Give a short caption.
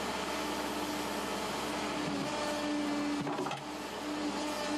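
Cat 309 CR mini excavator's C3.3B diesel engine running steadily at working speed while digging, its pitch sagging briefly a few times as the hydraulics take load.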